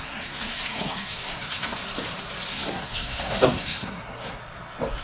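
Kitchen tap running into the sink while hands are washed, shutting off about three and a half seconds in. A couple of short knocks from a knife on a plastic cutting board.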